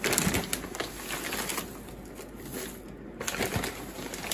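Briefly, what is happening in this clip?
Dry timothy hay and its plastic bag rustling and crackling in several bouts as hay is pulled out by hand and dropped into a cage tray.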